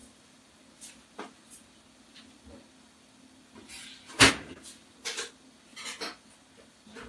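Scattered knocks and clicks of things being handled in a kitchen, the loudest a single sharp knock about four and a half seconds in, with two or three smaller ones after it. A steady low rushing noise starts near the end.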